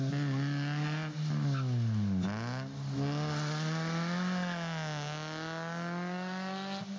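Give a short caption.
Fiat Cinquecento rally car with a 1.2-litre 16-valve four-cylinder engine, driven hard on a rally stage.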